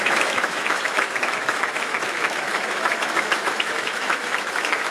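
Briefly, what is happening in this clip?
Large crowd applauding steadily, with voices mixed into the clapping.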